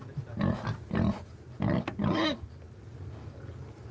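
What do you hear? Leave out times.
A pig giving a handful of short grunts while it eats greedily.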